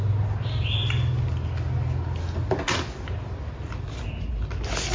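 Low steady hum, with a brief high squeak about a second in and a sharp knock near three seconds.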